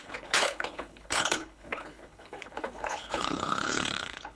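A run of sharp knocks, then about three seconds in a hoarse shriek from Baba Yaga, lasting about a second.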